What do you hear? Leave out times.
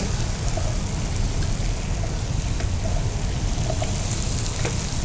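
Frying food sizzling in hot pans as fried corn Manchurian balls are stirred and tossed through sauce, with a few light clicks of utensils against the pan.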